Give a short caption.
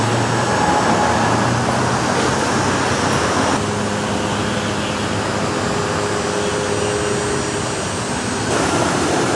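Steady hum of idling vehicle engines with low droning tones, changing abruptly several times.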